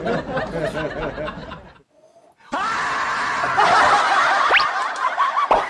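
Snickering laughter, breaking off briefly about two seconds in, then a longer, louder stretch of laughter with a short rising whistle-like glide in the middle.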